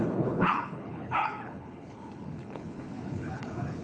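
A dog barking twice in quick succession, about a second in.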